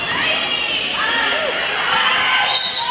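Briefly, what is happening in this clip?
Basketball game in a school gym: indistinct voices of players and people courtside calling out, echoing in the hall, with a ball bouncing on the hardwood floor now and then.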